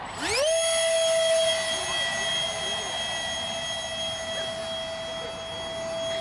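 Radio-controlled model jet's 70 mm five-blade electric ducted fan spooling up to full throttle about half a second in, its pitch rising quickly and then holding as a steady high whine with overtones. The whine slowly fades.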